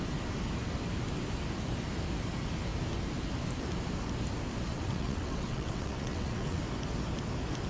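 Steady rush of river water pouring over a low-head dam spillway, an even noise that holds without a break, with a few faint light ticks in the second half.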